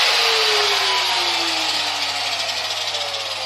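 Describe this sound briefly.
Angle grinder cutting through steel tubing, its motor pitch dipping and rising as the disc bites.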